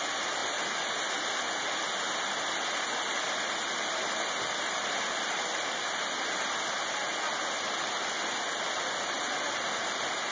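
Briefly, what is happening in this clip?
A small artificial waterfall splashing steadily over rocks: an even, unbroken rush of water.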